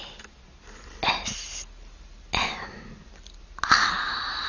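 A woman whispering close to the microphone: four short breathy whispers about a second apart, the letters A, S, M, R spoken one at a time, the last one drawn out.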